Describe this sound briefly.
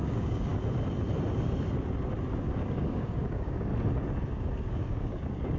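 Steady wind rush and buffeting on the microphone of a Sur-Ron electric dirt bike riding at speed on asphalt, with the hum of its knobby tyres on the road beneath. The electric motor gives no clear engine note.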